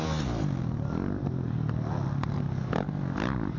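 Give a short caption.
Motocross bikes racing round a dirt track, their engines revving up and down over and over as riders work the throttle and shift gears.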